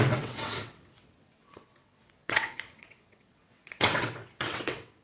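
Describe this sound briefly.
Surprise-egg and candy packaging being unwrapped by hand: repeated bursts of foil and plastic wrapper crinkling.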